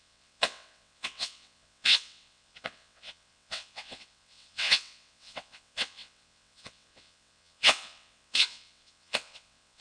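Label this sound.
impacts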